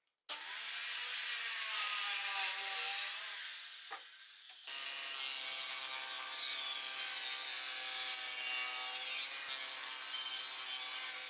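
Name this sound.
power saw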